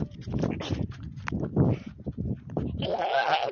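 Wind rumbling on a phone microphone, with handling knocks as the phone is carried. Near the end comes a short, bleat-like call.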